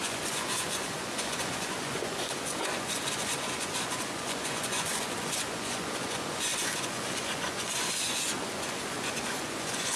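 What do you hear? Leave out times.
Copper tissue foil being folded and creased by hand: crisp rustling and crinkling with scattered sharp crackles.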